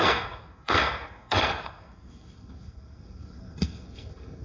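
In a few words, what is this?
hammer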